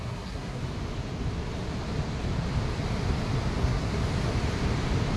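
Fast, muddy mountain stream rushing over a rocky road: a steady noise of flowing water that grows gradually louder.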